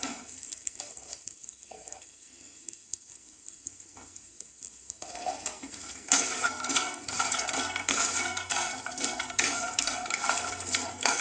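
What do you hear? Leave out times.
Wooden spatula stirring and scraping bori (lentil dumplings) around a nonstick kadai as they fry in mustard oil: a quick run of scrapes and light knocks.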